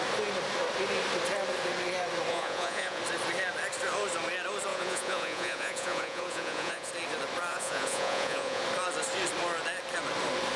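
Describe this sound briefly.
Steady drone of water treatment plant machinery with a constant hum of one pitch, under indistinct conversation.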